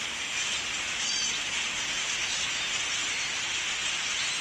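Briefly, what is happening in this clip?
Din of a huge flock of birds calling all at once: a dense, high-pitched wash of many overlapping calls that slowly fades as the flock thins out overhead.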